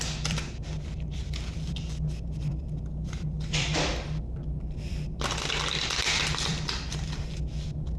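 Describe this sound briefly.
A tarot deck being shuffled by hand in four short bursts of card rustling.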